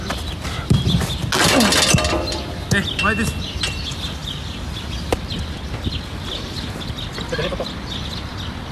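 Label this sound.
football kick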